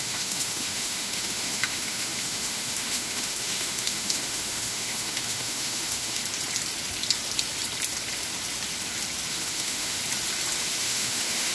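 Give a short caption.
Heavy hurricane rain pouring down steadily, with a constant hiss and many individual drops spattering sharply on nearby surfaces.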